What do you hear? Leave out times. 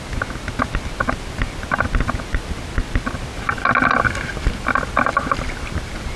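Irregular sharp clicks and light knocks from the fishing reel and the inflatable boat as a big carp is played on a bent rod.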